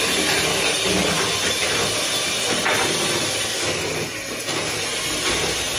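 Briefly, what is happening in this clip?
Electric kitchen mixer running steadily with a whirring motor hum.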